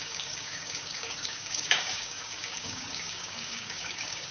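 Low, steady sizzling hiss from a karahi of chicken gravy with an oiled live coal smoking in a steel bowl at its centre, the coal-smoking step of angara karahi. A single light click about two seconds in.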